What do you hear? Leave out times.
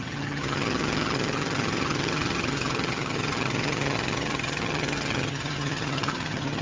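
A homemade mini skid steer loader's 15 hp gasoline engine running steadily under way.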